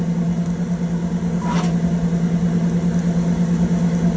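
Steady low hum of a filmstrip projector-viewer running between narration lines, with a faint click about one and a half seconds in as the slide changes.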